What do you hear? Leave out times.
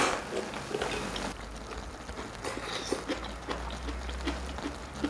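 Close-miked eating of soupy instant ramen noodles.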